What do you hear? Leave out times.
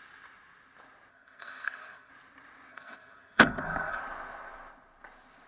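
Hockey skates scraping and carving on the ice, with a few louder scraping stops.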